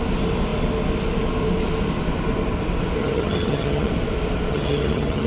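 Steady drone of a ferry's engines and machinery heard inside the ship, a low rumble with a constant hum.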